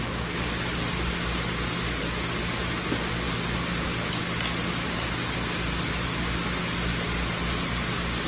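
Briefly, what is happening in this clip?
A steady low mechanical hum with a constant hiss, with a few faint clicks scattered through it.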